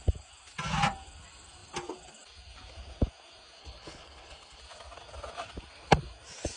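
Food-handling knocks and scrapes: a woven bamboo cover lifted off a wok, then a knife cutting and knocking through steamed luffa gourd and eel on a bamboo tray. A string of separate sharp knocks, the loudest about five and a half seconds in, with a longer scraping sound about half a second in.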